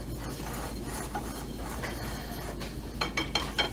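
Wire whisk stirring a dry mix of flour, yeast and salt in a bowl: a faint soft scratching, with a few light clicks a little after two and a half seconds in as the wires knock the bowl's side.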